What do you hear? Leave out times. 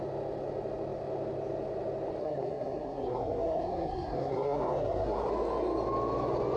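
Inside a LiAZ 5292.67 city bus: the engine idles steadily.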